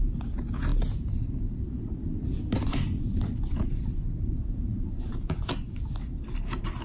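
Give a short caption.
2014 Topps Update baseball cards being flipped through by hand: irregular light snaps and slides of card stock as each card is moved off the stack.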